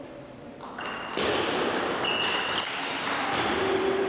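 Sneakers squeaking on the sports-hall floor in short high squeals as table tennis doubles players move, with light clicks of the ball. A louder broad rush of hall noise comes in about one and a half seconds in.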